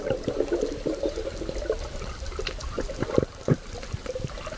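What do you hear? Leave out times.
Muffled underwater sound heard through a submerged camera: water swishing and gurgling.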